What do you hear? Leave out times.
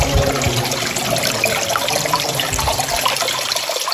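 Shallow cave stream trickling and running steadily, with scattered sharp clicks and knocks.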